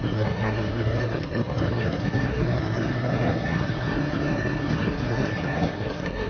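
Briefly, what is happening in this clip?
Cabin sound of a Scania CityWide 12 LF CNG city bus under way. The engine and drivetrain run steadily over road and body noise, with a whine that slowly rises and falls in pitch as the bus's speed changes.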